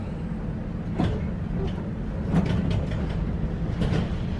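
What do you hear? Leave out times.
Electric tram sounds.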